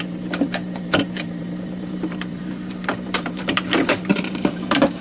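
1960 Birch tube-type record player with a VM changer, switched on and being readied to play: a steady low hum with scattered, irregular clicks and light clunks.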